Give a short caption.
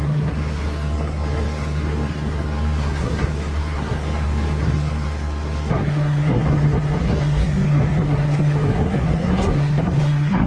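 A boat's 75-horsepower outboard motor running at cruising speed, with wind buffeting the microphone.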